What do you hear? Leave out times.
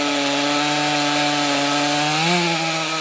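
Stihl 461 two-stroke chainsaw running at full throttle, cutting through a thick, dense locust log.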